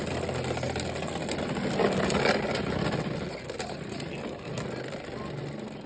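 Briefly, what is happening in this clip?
Two Beyblade Burst spinning tops whirring and scraping on a plastic stadium floor, with frequent sharp clicks as they strike each other.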